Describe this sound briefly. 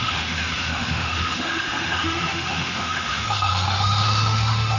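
Mahindra Arjun 4WD tractor's diesel engine running steadily under load, driving a rotavator through flooded paddy mud.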